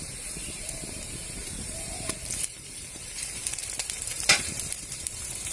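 Pumpkin-flower fritters sizzling steadily as they shallow-fry in a thin layer of oil in a steel wok, with a couple of sharp pops of spitting oil, about two seconds in and again past four seconds.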